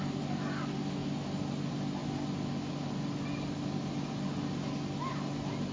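Steady low hum of the electric air blower that keeps an inflatable bouncy slide inflated. A few short, faint high calls break in over it near the end.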